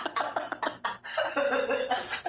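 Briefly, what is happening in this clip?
Men laughing, in rapid repeated bursts.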